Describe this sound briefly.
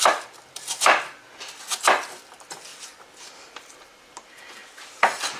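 Chef's knife cutting peeled Granny Smith apples into cubes, each cut ending in a sharp knock of the blade on a wooden cutting board.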